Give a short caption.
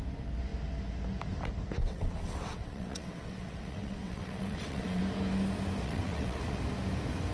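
2015 Chevy Sonic's 1.8-litre four-cylinder engine idling steadily after settling down from a rev.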